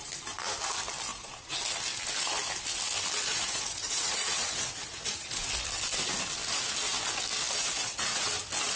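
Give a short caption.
Plastic poly mailer bag crinkling and rustling as it is cut open with scissors and a silicone mould in a clear plastic bag is pulled out. It comes in irregular handling noises with a few sharper crackles.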